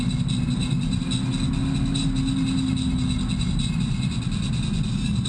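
Steady engine and road rumble of a BMW E46 cruising at constant speed, heard from inside the cabin. A low drone comes up in the middle and fades again.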